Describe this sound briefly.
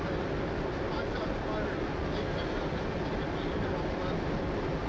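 Ford patrol vehicle in a pursuit at about 120 mph: steady road and wind noise heard from inside the cabin.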